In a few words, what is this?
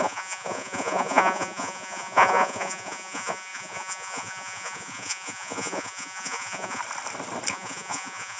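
swimming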